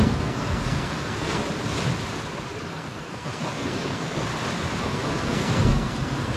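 Sea waves washing against a rocky shore, with wind buffeting the microphone in a few low gusts.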